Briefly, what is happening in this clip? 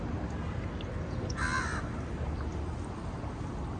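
A crow cawing: four short calls.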